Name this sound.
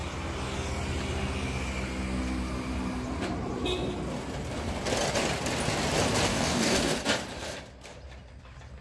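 rolling shutter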